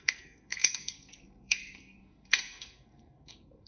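Walnut shells being cracked and picked apart by hand: several sharp cracks and crunches in the first three seconds, the loudest about a second in and again near two and a half seconds, then a few faint ticks.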